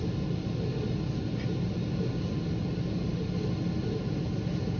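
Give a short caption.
Jet airliner cabin noise by the wing during the climb after takeoff: the engines and rushing air make a loud, steady roar, with a faint high whine over it.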